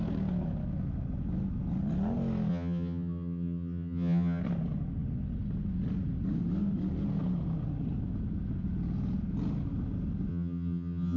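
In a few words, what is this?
motorcycle engine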